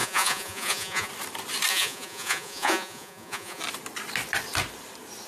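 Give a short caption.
Rigid clear plastic clamshell packaging being handled and opened, giving irregular sharp clicks and crackles, with a paper leaflet rustling as it is pulled out.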